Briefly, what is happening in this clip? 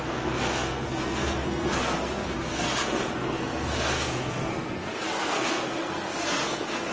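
A boat under way on the Grand Canal: a steady engine hum under the rush of water and wind buffeting the microphone.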